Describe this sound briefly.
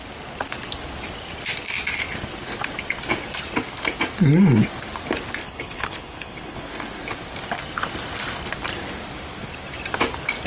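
Crunchy roasted chickpeas being bitten and chewed close to the microphone: a run of small crunches.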